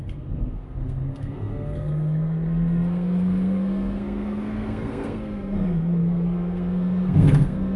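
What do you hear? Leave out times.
2001 Mazda MX-5 1.8's four-cylinder engine being driven on track.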